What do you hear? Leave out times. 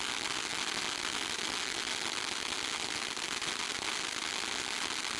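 Pyrotrade PGE406-2 Mega-Fan fountain battery spraying sparks with a steady rushing hiss that slowly grows.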